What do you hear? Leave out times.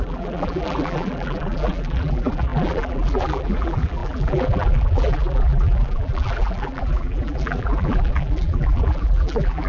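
Sea kayak under way: paddle blades splashing into the water stroke after stroke over the wash of small waves, with a few dull knocks.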